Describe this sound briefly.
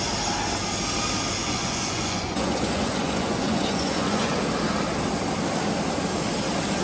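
Engine lathe running and turning a large steel shaft, the cutting tool scraping steadily along the steel.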